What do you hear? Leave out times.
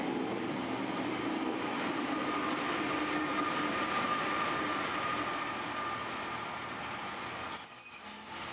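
Class 150 Sprinter diesel multiple unit arriving at a platform, its wheels running on the rails with a brief high squeal as it comes to a halt.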